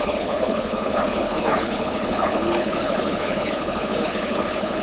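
A fire engine's engine running steadily at idle.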